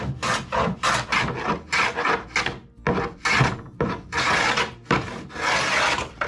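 Hand plane shaving the end edge of a wooden sheathing panel, in short quick strokes of about four a second at first, then longer strokes from about four and a half seconds in.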